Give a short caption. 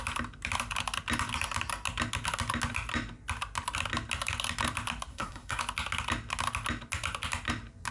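Fast typing on an E-DRA EK384W v2 mechanical keyboard with Gateron Red linear switches and PBT double-shot keycaps: a quick, steady stream of key clacks broken by a few short pauses. The switches and stabilizers are unlubricated, and the reviewer finds the stabilizers well finished but the spacebar still a little rattly.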